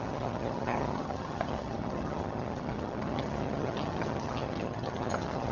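Crème pâtissière cooking and being whisked in a saucepan over medium-high heat, just as it lumps and comes back together: a soft, even hiss with a few light ticks.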